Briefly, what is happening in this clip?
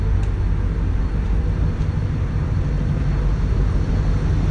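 Steady low rumble of a ship under way, its engine heard on the open deck with wind noise on the microphone.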